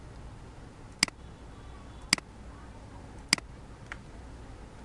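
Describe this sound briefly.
Computer mouse clicks.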